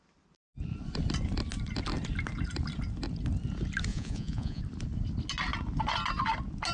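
Water poured from a plastic bottle into a metal kettle set on a crackling campfire, starting about a second in. Near the end come two louder clatters as the kettle's lid is handled and put on.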